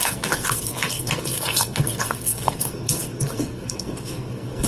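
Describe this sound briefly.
Hands mixing raw ground beef in a glass bowl: a quick run of small wet squelches and clicks.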